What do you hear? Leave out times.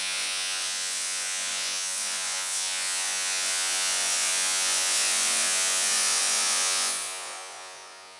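Multi-turbocharged diesel engine of an International heavy super stock pulling tractor at full throttle under load, a loud, dense high-pitched hiss from the turbos.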